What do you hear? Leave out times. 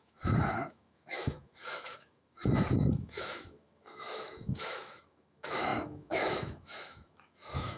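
A man breathing hard close to the microphone from the exertion of climbing stone steps in the heat.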